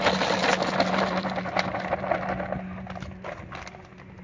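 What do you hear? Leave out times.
Dry long-grain rice pouring from a plastic sack into a large metal pot: a dense rush of grains with many small clicks, rising and falling as the sack is tipped.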